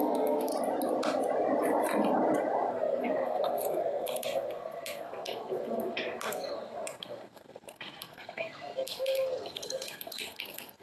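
Sharp, irregular clicks and taps, like birds pecking and handling seed at a feeder, over a low hiss that fades out about two-thirds of the way through. Near the end, short low hooting notes repeat.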